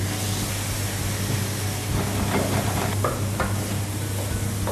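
Diced mushrooms and chicken fillet sizzling in oil in a frying pan, stirred with a spatula; a steady frying hiss.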